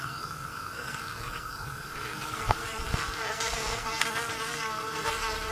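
Several flies buzzing around together, a steady drone with wavering pitch, with two faint clicks about two and a half seconds in.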